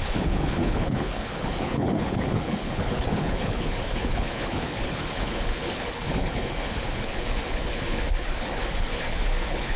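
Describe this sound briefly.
Steady rain in a thunderstorm.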